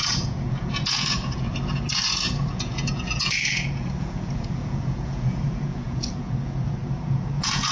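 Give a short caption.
Plastic marbles clattering down a plastic marble run and dropping into a toy tractor's plastic trailer, knocking against each other and the trailer bed. The clicks come in runs with pauses between them, over a steady low hum.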